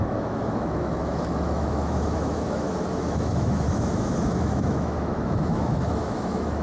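Class 43 HST power car's diesel engine running with a steady low hum as the InterCity 125 moves slowly along the platform.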